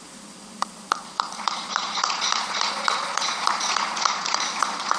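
A steady beat of sharp, evenly spaced strikes, about three and a half a second, starting nearly a second in.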